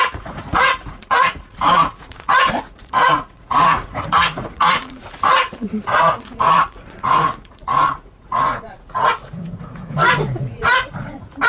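A grey domestic goose honking at a dog, one loud, harsh honk after another at about two a second, with a brief pause near the end.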